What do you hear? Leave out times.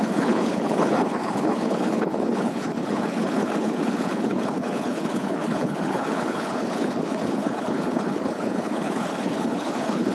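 A vehicle driving steadily along an unpaved earth road: engine and tyre noise with wind buffeting the microphone.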